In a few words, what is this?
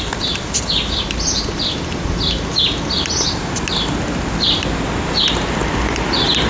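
bird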